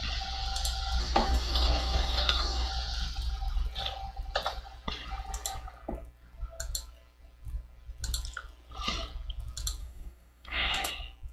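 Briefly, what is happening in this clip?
Computer mouse clicks and keyboard keystrokes, sparse and irregular, as a name is typed into a form and options are picked from a dropdown.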